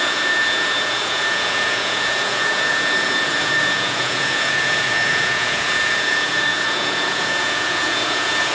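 Electric leaf blower, the higher-CFM unit, running steadily at full speed while blowing water off a wet car roof: a steady high motor whine over a rush of air.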